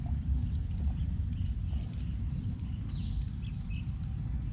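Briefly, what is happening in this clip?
Outdoor ambience dominated by a steady low rumble of wind on the microphone.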